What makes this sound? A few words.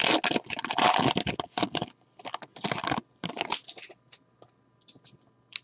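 card pack wrapper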